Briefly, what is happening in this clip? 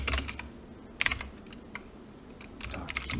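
Computer keyboard typing: runs of quick keystrokes.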